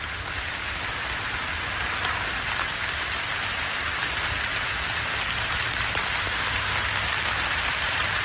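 Steady rain falling, an even hiss with now and then a sharp tick of a single drop, and a steady low rumble underneath.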